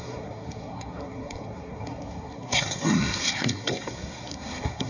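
A fishing lure and its treble hooks rattling, with sharp clicks and knocks, as a northern pike is unhooked and handled over a rubber-mesh landing net in a kayak. The clicks start a little past halfway over a steady low rumble.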